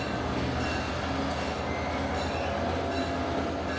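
Diesel-electric freight locomotives passing at close range: a steady, pulsing low engine rumble over the clatter of wheels on rail, with a few short high squeals.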